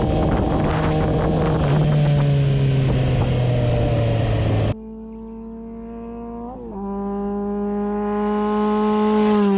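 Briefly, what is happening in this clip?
Motorcycle engine running steadily at road speed with wind rush, heard from on the bike.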